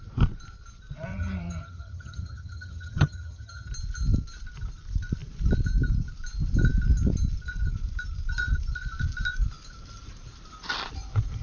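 Flock of sheep grazing, with one sheep bleating about a second in and a small bell on the flock tinkling steadily. A couple of sharp clicks and a stretch of loud, irregular low rumble from about three and a half seconds in sit under it.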